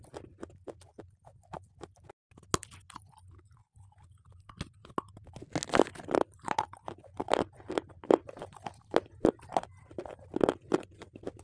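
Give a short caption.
Close-miked crunching and chewing as bites are taken from a hard grey block.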